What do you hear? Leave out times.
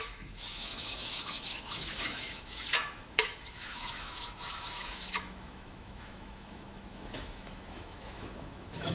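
A hand file drawn in long strokes along the edge of a scraped cast-iron surface grinder way.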